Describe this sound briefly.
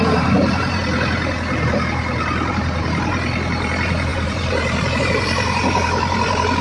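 JCB 3DX backhoe loader's diesel engine running steadily as the machine moves slowly over dirt.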